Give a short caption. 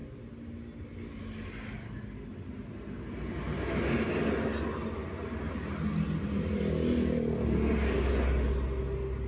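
A Daihatsu Terios being driven, heard from inside the cabin: a steady engine and road rumble.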